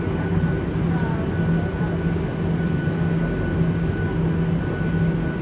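Cabin noise of a Boeing 737-800 taxiing: its CFM56-7B engines at taxi power give a steady low drone with a thin, steady whine above it.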